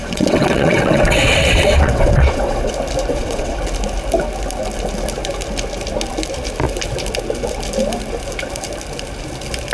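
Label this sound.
scuba regulator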